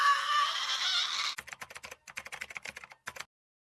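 A man's hysterical, high-pitched shrieking laugh for about a second and a half, breaking into a rapid string of short clicking gasps that cut off abruptly about three and a half seconds in.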